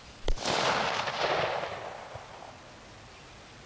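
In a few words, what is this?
gunshot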